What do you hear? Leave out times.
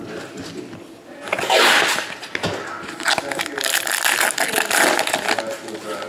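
A foil trading-card pack wrapper crinkling and tearing open.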